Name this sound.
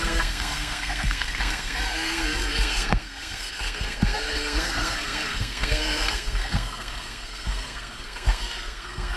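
moped engine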